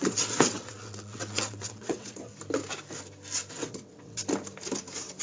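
Small hard plastic toy figures clicking and clattering irregularly as a hand rummages through them in a box.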